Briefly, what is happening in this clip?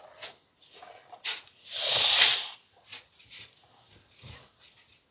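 Clothes being handled and shaken out on an ironing board.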